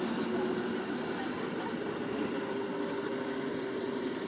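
Motor of a ride-on miniature railway diesel-outline locomotive running steadily as it hauls loaded passenger cars along the track, a drone that steps up slightly in pitch about two seconds in.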